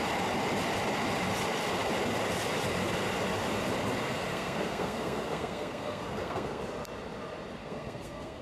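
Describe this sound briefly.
Keikyu 2100-series limited express train running through the station at reduced speed, its wheels clattering over the rail joints. The noise stays loud and steady.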